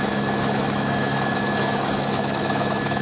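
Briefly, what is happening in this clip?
Esquilo helicopter in flight, heard from inside the cabin: a steady high turbine whine over the drone of the rotor and gearbox.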